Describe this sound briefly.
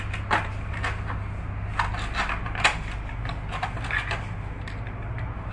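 Plastic housing of a Samsung washing machine control panel being pried apart and handled with a screwdriver: irregular clicks, snaps and taps of plastic clips and parts, coming in clusters.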